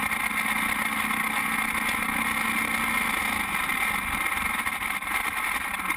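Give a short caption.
Formula Speed 2.0 open-wheel race car's engine idling steadily while the car sits still.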